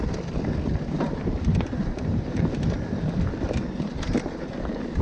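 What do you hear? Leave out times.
Mountain bike riding down a dirt woodland trail: wind rumbling on the camera microphone over the rolling tyres, with scattered sharp clicks and rattles as the bike runs over the rough ground.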